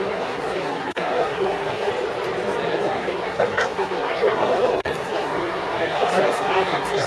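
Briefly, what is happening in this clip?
Ballpark crowd chattering in the stands.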